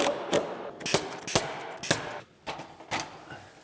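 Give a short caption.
Hand-held power tool driving fasteners through metal joist hangers into a wooden header.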